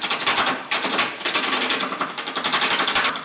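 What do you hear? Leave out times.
Spindle roughing gouge cutting a bark-covered log spinning between centers on a wood lathe: a rapid chattering clatter as the edge strikes the still out-of-round wood, in several passes with brief pauses between them.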